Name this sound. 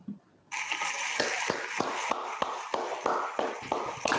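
clapping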